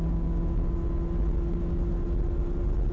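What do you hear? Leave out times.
1995 Ferrari F355 Challenge's V8 engine pulling hard at speed, heard from inside the cabin over heavy wind and road noise.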